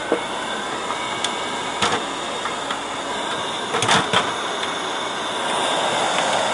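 Handheld electric air-cleaning tool running with a steady rush of air, its ribbed nozzle worked over a sewing machine's plastic casing to clear out dust, getting louder near the end. A few sharp knocks of the nozzle against the plastic.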